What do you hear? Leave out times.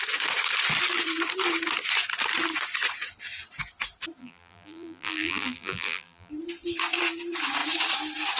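Plastic snack wrappers and paper gift bags crinkling and rustling as sweets are packed by hand, in irregular bursts of small clicks and crackles.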